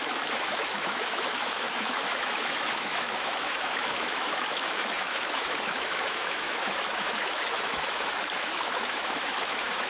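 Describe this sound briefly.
Shallow rocky stream running over stones: a steady rush and gurgle of flowing water.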